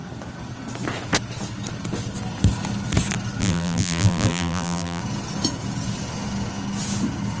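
Short clinks and knocks of a glass coffee carafe and its lid being handled, a scattering of sharp taps from about a half to four and a half seconds in, over a faint steady hum.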